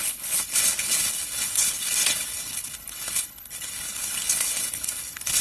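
Dry leaves, twigs and brush crackling and rustling under a sneakered foot as it prods and shifts old horse bones lying in the undergrowth, with one sharp crack about two seconds in.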